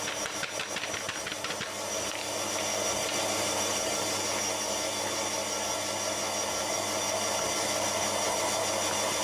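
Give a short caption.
Electric stand mixer running steadily, its flat beater churning cheesecake batter in a steel bowl as pudding powder is beaten in.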